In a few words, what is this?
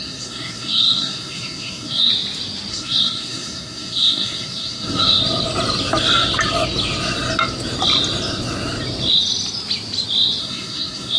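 pouring water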